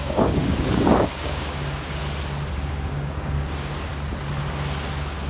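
Boat engine running steadily under wind buffeting the microphone and water rushing past the hull. A short, louder rush of noise comes about half a second in.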